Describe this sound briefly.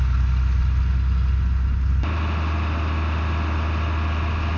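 Older farm tractor's engine running steadily under the driver's seat as the tractor drives along.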